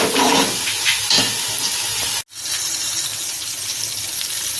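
Chopped onions sizzling as they fry in oil in an aluminium pot, with a metal spoon stirring and one sharp clink against the pot about a second in. The sound drops out briefly halfway through, then the steady sizzle goes on.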